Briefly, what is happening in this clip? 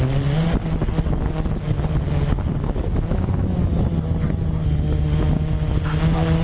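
Blade 350 QX quadcopter's motors and propellers buzzing with a steady hum, heard up close from the GoPro mounted on it. The pitch dips and climbs back several times as the motors change speed while it manoeuvres.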